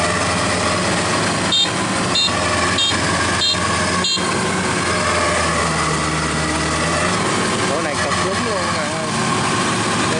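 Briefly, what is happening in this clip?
Kubota combine harvester's diesel engine running steadily as it works through soft mud.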